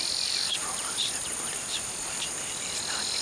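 Insect chorus of forest crickets: a steady high-pitched drone, with a lower buzz that sounds twice and scattered short chirps, the sharpest about half a second in.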